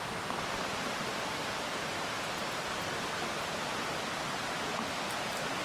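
Steady rushing of flowing water, with one short sharp click about five seconds in.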